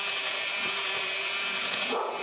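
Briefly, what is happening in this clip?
Electric hand mixer beating flour into a creamed butter batter, running steadily at one speed.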